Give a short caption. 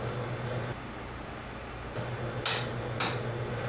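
Small-room noise with a low steady hum and a few scattered sharp knocks and clicks.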